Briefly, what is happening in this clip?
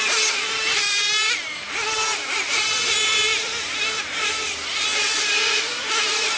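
Several nitro-powered RC cars' small glow engines racing around a track, their high-pitched buzzing pitch rising and falling over and over as they accelerate and brake.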